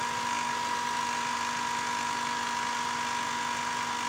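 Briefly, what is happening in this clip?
Small airbrush air compressor running steadily: a constant motor hum with a high whine over an even hiss.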